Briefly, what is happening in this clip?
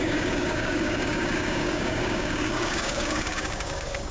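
Air-cooled diesel tractor engine (Deutz D6006) idling steadily while oat seed pours into the spreader hopper with a dense rushing hiss.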